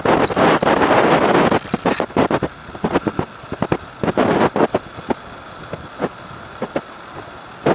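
A gray horse's hooves thudding on the dirt of a paddock as it trots, the beats irregular and thinning out as it slows, with only a couple of steps near the end. A loud rush of noise covers about the first two seconds.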